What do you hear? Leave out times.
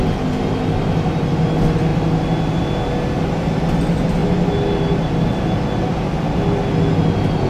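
Inside the passenger cabin of an Irisbus Agora L articulated city bus under way: a steady engine and road drone with a hum that slides slowly up and down in pitch a few times.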